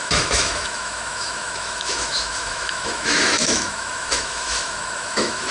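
Household objects being handled and set down on a kitchen counter: two quick knocks about half a second in, a brief scraping clatter a little past the middle, and a softer knock near the end.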